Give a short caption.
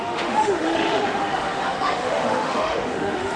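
Crowd chatter: many overlapping voices of spectators talking at once, steady throughout, with no single voice standing out.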